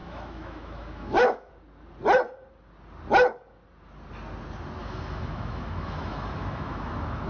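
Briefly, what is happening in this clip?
Dog barking in bouts.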